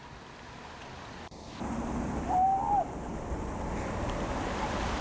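Creek water rushing over a small rocky cascade, a steady hiss that gets louder about two seconds in. A brief wavering pitched call sounds over it about halfway through.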